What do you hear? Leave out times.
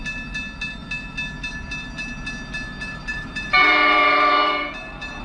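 Diesel freight train rumbling.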